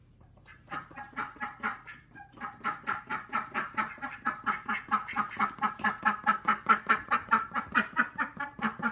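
Domestic ducks quacking in a rapid string of short calls. A few calls come about a second in, then after a brief pause a steady run of about five calls a second.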